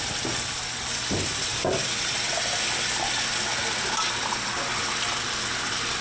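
Flour-and-meat-juice gravy sizzling in a cast-iron skillet as a spoon stirs it, with a few short knocks about one and a half seconds in and again past the middle.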